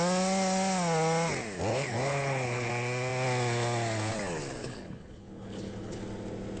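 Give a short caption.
Chainsaw revving hard in repeated bursts as it cuts ash limbs, its pitch rising and sagging under load.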